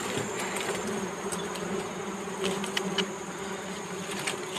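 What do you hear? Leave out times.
A swarm of dwarf honeybees buzzing steadily around their exposed comb.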